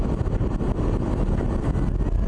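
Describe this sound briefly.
Car driving, heard from inside the cabin through a dashcam: a steady low rumble of engine and road noise.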